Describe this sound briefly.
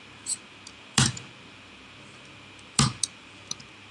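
Clicks and taps at a computer mouse and keyboard.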